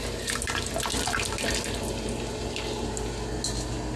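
Broth dripping and a few light clicks of a utensil as pieces of cooked meat are lifted out of a pot of pozole into a container, with the clicks mostly in the first second and a half.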